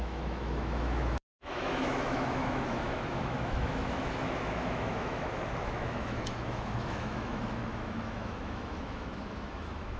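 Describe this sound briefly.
Steady road-traffic and car-engine noise with a strong low rumble.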